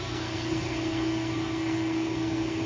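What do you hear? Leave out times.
Steady electric hum of a powered-up Arpeco 13-inch slitter rewinder, one held tone over a light whir, growing gradually louder.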